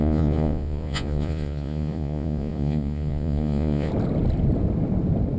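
Wind buffeting the microphone of a kayak-mounted action camera, a steady rumble over the sea. A single sharp click about half a second in.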